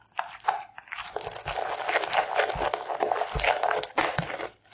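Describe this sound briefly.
Sticky glitter slime with polystyrene beads being stirred and scraped with a silicone spatula in a glass bowl.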